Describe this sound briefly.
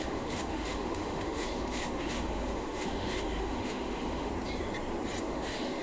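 Light, repeated scraping and rubbing strokes as something is worked against a curved kitchen blade, most likely a boti, over a steady low hum.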